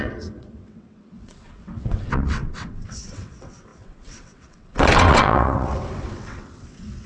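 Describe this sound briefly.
A sharp knock, a few lighter clatters.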